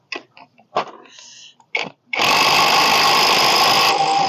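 Cordless impact wrench running for about three seconds, starting about two seconds in, driving the 19 mm nut on the fan pulley tight; its tone changes partway through. Faint handling clicks and knocks come before it.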